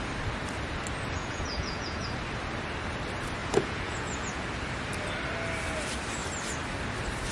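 Small birds chirping in quick runs of short, high, falling notes, with a longer whistled bird note about five seconds in, over a steady background hiss. A single short knock sounds about three and a half seconds in.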